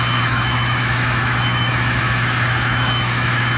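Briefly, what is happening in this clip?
Heat gun running steadily, its fan blowing hot air over wet resin to warm it so it flows. A constant low hum and rush of air, with a thin steady high tone on top.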